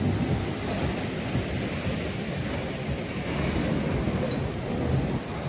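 Heavy ocean surf breaking on a stony beach, a steady low noise, with wind buffeting the microphone. A brief faint high whistle comes near the end.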